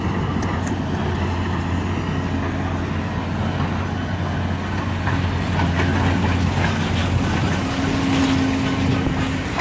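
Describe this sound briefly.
Cat 320C hydraulic excavator's diesel engine running steadily as the machine digs.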